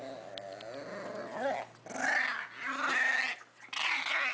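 Small dog growling in play as a hand tussles with it, the growls getting louder and rougher about two seconds in.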